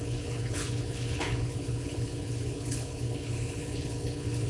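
A steady low hum with a faint even hiss, broken by a few light clicks.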